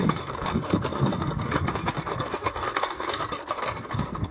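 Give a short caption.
Hoverboard hub motors driving a small remote-controlled robot over a rough dirt-and-gravel track, its wheels and frame rattling, with irregular low rumbling surges throughout.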